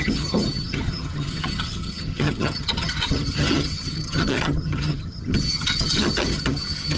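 Small spinning reel being cranked while a fish is played on a light rod: irregular mechanical clicks with a thin high whine that comes and goes.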